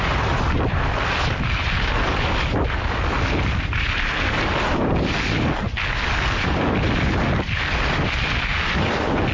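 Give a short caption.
Skis scraping and carving over packed snow on a fast downhill run, mixed with heavy wind buffeting the microphone.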